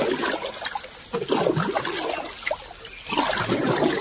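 Irregular water splashing and trickling as a hooked fish thrashes at the surface during the fight.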